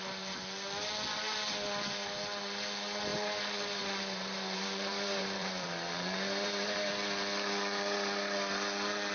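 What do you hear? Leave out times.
Radio-controlled model BAe Hawk jet's motor running as it taxis on grass, its pitch stepping up and down several times as the throttle is moved.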